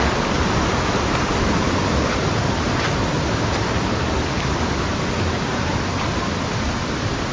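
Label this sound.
water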